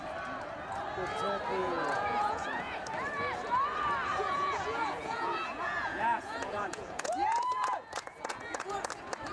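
Many overlapping voices shouting and calling, players on the pitch and people at the side of a women's rugby match, with one louder call about seven and a half seconds in and a few sharp clicks near the end.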